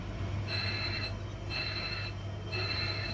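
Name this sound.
bench grinder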